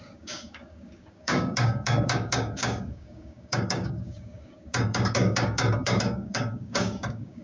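Gas fireplace ignition and control valve working while the pilot is being lit: two bursts of rapid clicking, several a second, each over a steady low hum, starting about one and a half seconds in and again at about five seconds.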